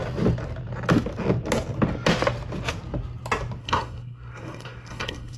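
A clear plastic packaging insert being handled and pried inside a metal Pokémon tin, giving irregular crackles and sharp clicks. The loudest click comes about two seconds in.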